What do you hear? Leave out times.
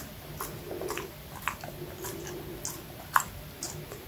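A dog chewing a small treat: faint, irregular clicks of its teeth.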